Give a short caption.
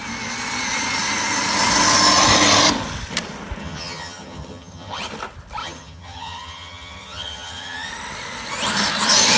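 Radio-controlled truggy's motor whining up in pitch as the car accelerates flat out over sandy dirt, with the tyres hissing on the ground.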